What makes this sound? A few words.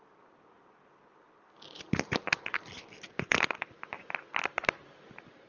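crackling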